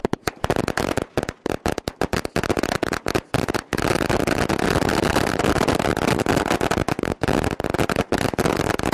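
A 1000-cracker string of firecrackers (ladi) going off. Separate sharp bangs at first quicken into a continuous rapid run of explosions about three and a half seconds in, then thin out to scattered bangs near the end.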